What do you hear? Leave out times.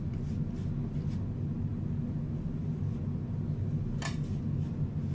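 Makeup puff rubbing BB cream and concealer across the skin close to the mic, a run of faint quick swishing strokes that thin out after mid-way. A steady low hum runs underneath and is the loudest thing, with two sharp clicks later on.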